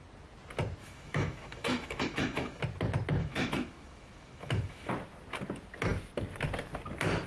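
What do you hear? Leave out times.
Chrysler PT Cruiser passenger door's inside handle pulled again and again and snapping back, an irregular run of sharp plastic clacks and knocks. The door does not unlatch: the inside handle has stopped working.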